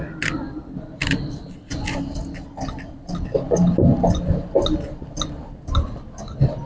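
Roti dough being rolled out: a rolling pin clicking and knocking against a round rolling board about twice a second, with soft dough-handling sounds and one louder knock about three and a half seconds in.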